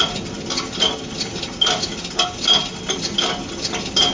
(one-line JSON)
{"title": "Lithuania, Utena, inside the ventilation tube", "date": "2011-02-08 11:10:00", "description": "windy day outside...strange sounds inside the ventilation tube", "latitude": "55.51", "longitude": "25.60", "altitude": "110", "timezone": "Europe/Vilnius"}